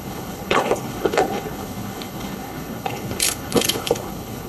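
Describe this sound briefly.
Scattered clicks and knocks of a screwdriver and hard plastic parts being handled as the plastic housing of a Mosquito Magnet Patriot Plus is taken apart.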